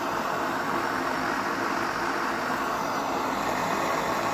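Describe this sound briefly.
Svea 123 brass white-gas stove burning at full throttle: the pressurised burner gives a steady, loud rushing noise.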